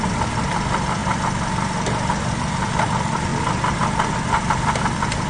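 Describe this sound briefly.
Perodua's 1.5-litre 2NR-VE dual VVT-i four-cylinder engine idling steadily, with a grinding hum from the belt-driven accessories at the front of the engine, which the mechanic suspects is the water pump.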